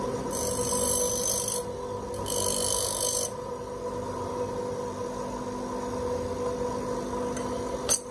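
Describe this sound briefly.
Hitachi NTG-150W 150 mm bench grinder running with a steady hum.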